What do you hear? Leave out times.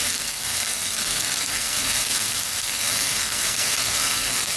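Sliced ham sizzling as it fries in a frying pan: a steady high hiss with a few small pops.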